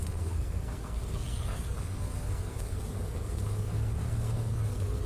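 Honeybees buzzing steadily over an opened hive, a brief click at the start.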